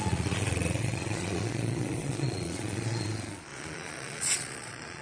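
Motorbike engine running close by, then dropping away about three and a half seconds in. A short sharp click comes near the end.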